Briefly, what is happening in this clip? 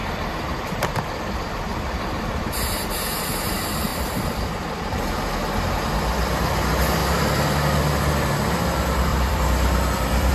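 Chiltern Railways diesel multiple units at a platform.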